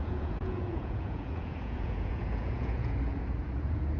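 Steady low rumble of road traffic, with a faint wavering engine hum.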